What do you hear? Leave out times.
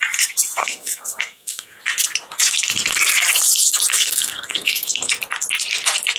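Black cumin seeds and dried red chillies crackling and sizzling in hot mustard oil in a steel wok, with many sharp pops.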